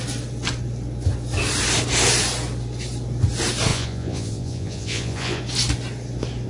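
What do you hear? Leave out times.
Knife and hand-handling sounds on a wooden cutting board while sockeye salmon fillets are trimmed: a few light taps and ticks of the blade and soft rubbing and wiping strokes.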